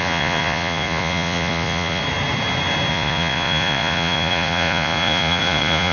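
Tarot FY680Pro hexacopter's six brushless motors and 12-inch propellers running steadily as it hovers: a constant drone with a thin high whine over it.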